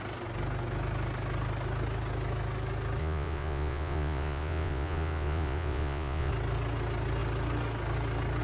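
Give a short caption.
Mahindra 415 DI XP Plus tractor's four-cylinder diesel engine running steadily under way, heard from the driver's seat.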